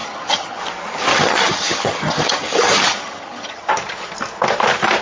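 Papers rustling and a plastic file tray knocking and scraping as someone rummages through it by hand, in several short irregular clusters of rustles and knocks.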